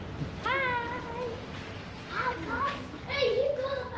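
Young children calling out in high voices: one long call about a second in, then shorter calls and squeals.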